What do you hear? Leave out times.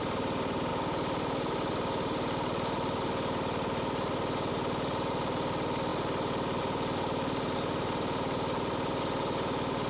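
Riding lawn mower's engine running steadily at an even speed.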